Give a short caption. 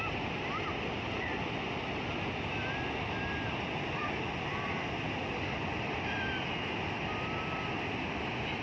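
Steady rush of the Panimur waterfall on the Kopili River, white water pouring over rock ledges and through the rapids.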